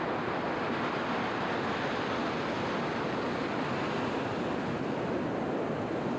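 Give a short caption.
Ocean surf washing onto a sandy beach.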